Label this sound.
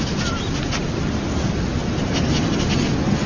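ambient noise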